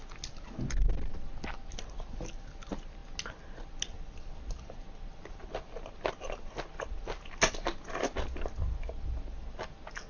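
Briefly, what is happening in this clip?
Close-miked chewing of spicy bibimbap with crunchy vegetables, with wet mouth clicks and crackles throughout.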